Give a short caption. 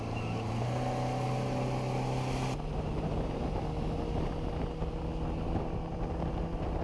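Bass boat's outboard motor speeding up.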